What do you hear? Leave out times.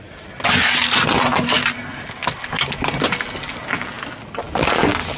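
Car tyre rolling over small objects and crushing them one after another: four loud bursts of cracking and crunching, among them a plastic tea strainer and a computer mouse breaking under the wheel.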